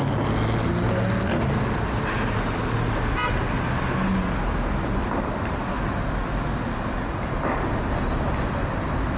Soundscapes > Urban
A high-elevation daytime city ambience recorded from the 12th-floor balcony in Batumi. Features dense urban traffic with buses, scooters, and continuous car movement. Bright, energetic, modern city soundscape. If you’d like to support my work, you can get all my ambience recordings in one pack on a pay-what-you-want basis (starting from just $1). Your support helps me continue creating both free and commercial sound libraries! 🔹 What’s included?
balcony, Batumi, buses, cars, city, daytime, Georgia, noise, scooters, street, town, traffic, urban